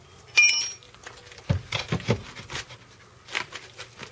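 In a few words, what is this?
tools handling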